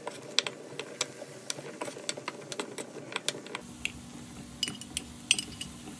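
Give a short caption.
Eggplant and ground pork sizzling in an oiled nonstick frying pan.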